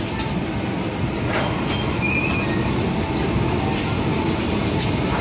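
Automated ceramic tableware finishing machines running: a steady mechanical hum with sharp clicks and knocks at irregular intervals, roughly once a second.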